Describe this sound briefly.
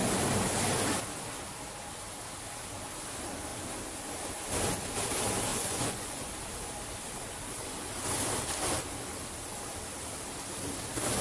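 Wesumat Soft Wash rollover car wash at work.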